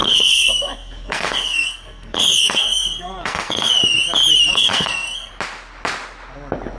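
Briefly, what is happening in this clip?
Consumer repeater firework firing aerial shots.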